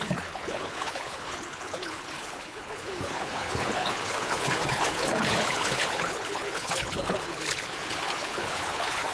Sound effects > Human sounds and actions
MALLORCA BEACH 01
Recorded on a small beach on the south of the Island. Some waves and some sounds of the water hitting against rocks. People can be heard sometimes down the beach. Recorded with a Zoom H6 and compressed slightly
ambience, beach, foley